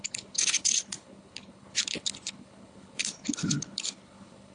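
Small stainless-steel atomiser parts from a Kayfun Lite and a Russian 91% clone being handled and fitted together: a dozen or so light clicks and scrapes in small clusters, with a short soft low bump about three and a half seconds in.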